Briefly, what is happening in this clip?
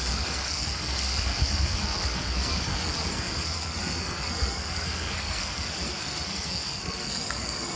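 Wind buffeting the phone's microphone with a low rumble, over small waves washing on the rocky shore.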